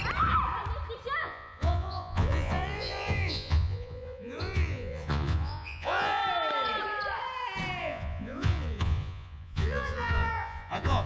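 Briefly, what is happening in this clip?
Basketballs bouncing on a sports-hall floor in sharp, repeated strikes, under many children's overlapping excited shouts and calls, all echoing in a large gym.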